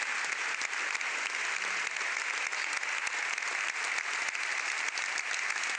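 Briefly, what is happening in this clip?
Large concert audience applauding steadily: a dense, even wash of clapping.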